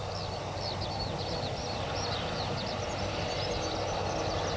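Airbus A320-214's CFM56-5B jet engines running steadily at taxi power, slowly getting louder. Many quick high falling chirps sound over the engine noise.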